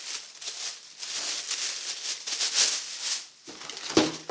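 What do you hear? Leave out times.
Clear plastic bag crinkling and rustling as a boxed transmitter is pulled out of it.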